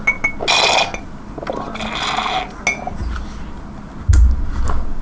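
A person taking two sips of a drink, with small clinks of the drinking vessel between them and a low thump about three and a half seconds in.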